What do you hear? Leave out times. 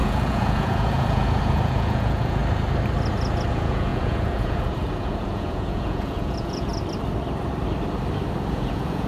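Boeing 787 Dreamliner's jet engines running as the airliner rolls slowly along the runway after landing.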